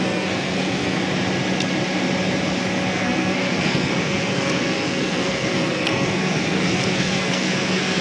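Steady drone of industrial plant machinery, a constant noise with a low hum under it. A couple of faint clicks come through it.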